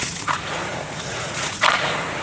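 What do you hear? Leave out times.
Hands squeezing and kneading gritty red dirt mixed with water into a paste: wet crunching of grit, with irregular sharp crackles and clicks.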